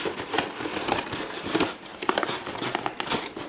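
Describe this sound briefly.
Cardboard box flap opened and a thin plastic blister tray slid out and handled: irregular rustling, crinkling and sharp clicks of cardboard and plastic.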